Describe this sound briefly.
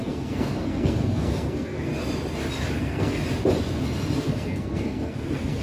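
Rear coach of a passenger train rolling slowly at about 16 km/h, its wheels rumbling steadily over the rails.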